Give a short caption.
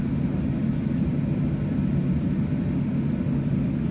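Steady cabin noise of a jet airliner taxiing, heard from inside the cabin: a continuous low rumble with a steady engine hum.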